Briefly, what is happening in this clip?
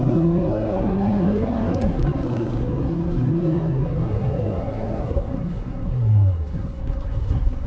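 Turbocharged five-cylinder engine of a 1996 Volvo 850 wagon under full throttle, heard from inside the cabin.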